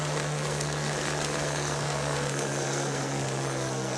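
A motor vehicle moving at a steady speed: a constant engine hum under rushing road and wind noise, very loud on the microphone.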